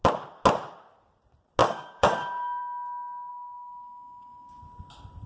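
Two quick pairs of pistol shots about a second and a half apart. After the last shot a struck steel target rings with a clear tone that slowly fades over about three seconds.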